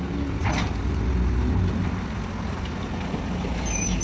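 Rear-loading garbage truck's engine running with a steady low rumble. A sharp bang a little over half a second in stands out above it, and a brief high squeak comes near the end.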